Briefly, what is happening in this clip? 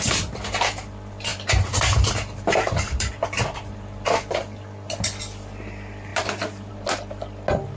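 Rummaging: hard objects being handled, shifted and knocked together in a run of irregular clicks, knocks and rustles.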